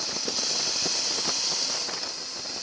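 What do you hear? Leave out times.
Suzuki V-Strom motorcycle on the move: engine running under wind hiss, with a dense crackling.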